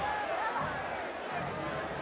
Soundscapes > Urban
CLUB ATLETICO BELGRANO - CAB - GOL
CLUB ATLETICO BELGRANO VS BOCA. FECHA 12/04/2025. GOL. GRABADO CON RODE NT5 EN CONFIGURACION ORTF Y SOUNDDEVICES MIXPRE3 -------------------------------------------------------------------------------------------------------------- Club Atletico Belgrano vs. Boca Juniors. Date: April 12, 2025. Goal scored. Recorded with a Rode NT5 in the Ortf configuration and SoundDevices MixPre3.
ALBERDI, CAB, CELESTE, CLUB-ATLETICO-BELGRANO, CORDOBA, GOAL, GOL, PIRATAS, PIRATE, PIRATE-OF-ALBERDI, SOCCER, STADIUM